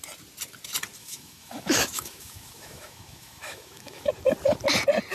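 Plastic bag crinkling as a freshly caught Indo-Pacific tarpon is pulled out of it, with one loud sharp crackle about one and a half seconds in. Near the end comes a quick run of short yelping calls.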